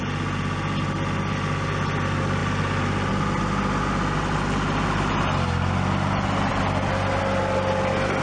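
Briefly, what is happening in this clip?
1981 compact tractor's engine running steadily while pulling a two-bottom plow through the soil.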